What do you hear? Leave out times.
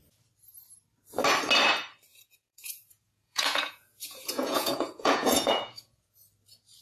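A steel bill hook blade being handled on a hard tabletop.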